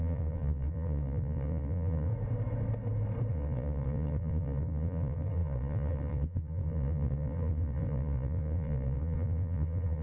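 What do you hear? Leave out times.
Loud, steady rumble of wind and road vibration picked up by a handlebar-mounted GoPro Hero 2 as the bicycle rolls along on asphalt, with a deep low hum throughout.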